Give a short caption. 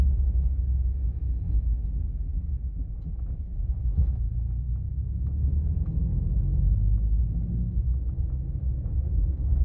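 Steady low rumble of a car driving along a city road: engine and tyre noise.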